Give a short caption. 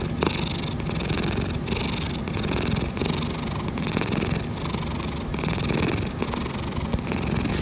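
Domestic cat purring steadily.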